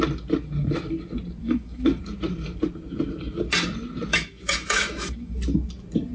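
Metal fork clinking and scraping against a plate while picking up food, a run of light irregular clicks with a few louder clinks past the middle.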